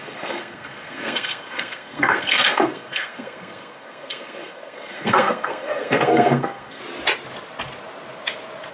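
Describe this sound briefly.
A laptop charger cable and its plastic adapter being unwound and handled on a wooden tabletop.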